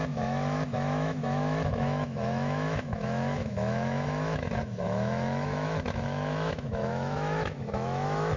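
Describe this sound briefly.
Twin-turbocharged Corvette Grand Sport V8 held at high revs through a burnout, its pitch bouncing up and down over and over, with many sharp pops and the rear tyres spinning.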